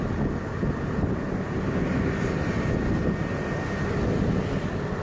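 Steady rush of wind on the microphone and road noise while riding along with a pack of road cyclists.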